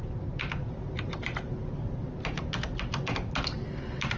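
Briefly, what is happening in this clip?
Computer keyboard keys tapped in quick runs of several keystrokes, four or five bursts with short pauses between them.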